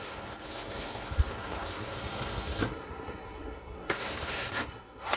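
Stick arc welding on a steel frame: the arc crackles and hisses for about three seconds, stops, then strikes again in two shorter runs near the end, the last one the loudest.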